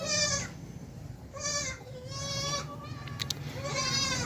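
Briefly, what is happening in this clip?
Goats bleating over and over.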